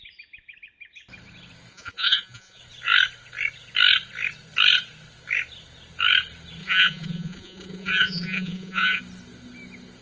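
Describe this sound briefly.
Toucan calling.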